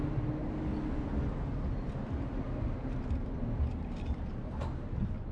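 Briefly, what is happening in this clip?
Street traffic: a steady rumble of vehicles passing.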